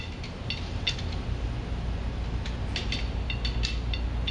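Light, irregular clicks and clinks of frame poles being twisted and fitted into the holes of a fabric display frame, more of them in the second half, over a steady low hum.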